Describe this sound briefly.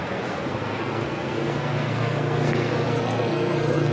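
Road traffic.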